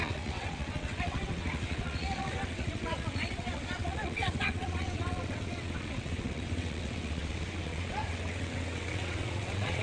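Vehicle engines running steadily in street traffic, a low continuous rumble, with men's voices talking and calling out over it.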